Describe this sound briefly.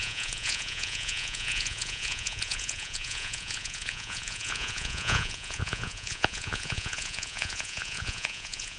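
Skis hissing and scraping over packed snow during a downhill run, with a low rumble of wind on the skier's camera microphone.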